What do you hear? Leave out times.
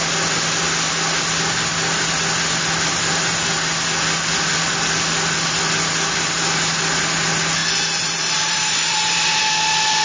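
Large sawmill band saw running steadily.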